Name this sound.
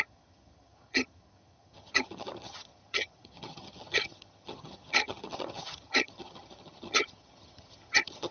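clock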